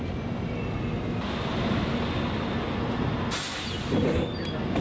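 City bus's diesel engine running as it pulls in to the stop, growing louder as it nears, then a short loud hiss of released air about three and a half seconds in as it comes to a halt.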